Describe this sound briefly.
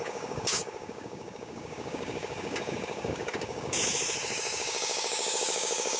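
Kom Silaj KM 100 silage baling and wrapping machine running, with a steady mechanical hum and rattle as it bales chopped silage and wraps it in stretch film.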